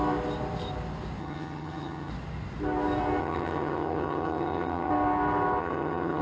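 Amtrak GE P42DC diesel locomotive's air horn sounding a chord as the train pulls away: one blast ends about half a second in, and a long blast of about four seconds starts near three seconds in, over the steady rumble of the moving train.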